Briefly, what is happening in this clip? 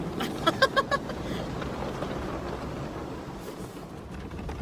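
Automatic car wash running over the car, heard from inside the cabin: a steady rumble and rush of water spraying on the body and windows.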